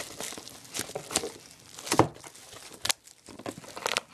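Packaging being torn open and crinkled by hand: irregular rips and crackles, the sharpest about two seconds in.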